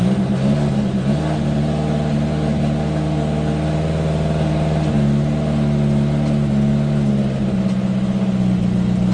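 Freshly built billet SR20VET turbocharged four-cylinder running on its first start, at a steady fast idle. Its speed shifts up and down slightly a few times.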